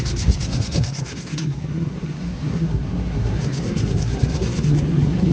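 Sandpaper rubbing against the pitted face of a Honda TMX ignition contact point as it is dressed by hand, in quick, even strokes. A steady low rumble of road traffic runs underneath and grows louder near the end.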